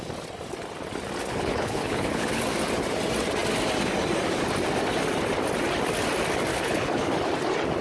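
Polaris RZR side-by-side driving along a dirt trail, heard from the passenger seat of its open cab: engine running with steady ride noise. It gets louder from about one and a half seconds in.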